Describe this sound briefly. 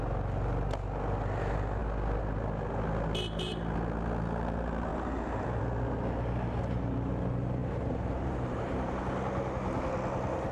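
TVS Apache 4V motorcycle's single-cylinder engine running at road speed.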